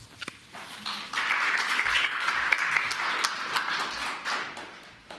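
Audience applauding: a round of clapping that starts about a second in, builds quickly, then fades away over the last couple of seconds.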